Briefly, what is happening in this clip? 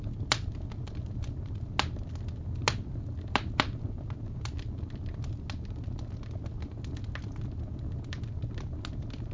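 Fireplace fire crackling: sharp, irregular pops and snaps over a steady low rumble of burning.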